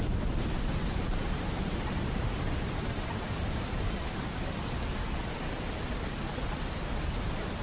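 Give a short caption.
Steady rain with low rolling thunder.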